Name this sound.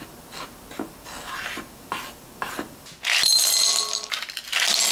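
water pouring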